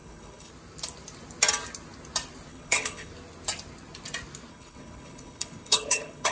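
A steel spatula scraping and clinking against an aluminium kadhai while stirring whole spices in hot mustard oil, in a series of sharp strokes starting about half a second in. A faint steady sizzle of the frying oil runs underneath.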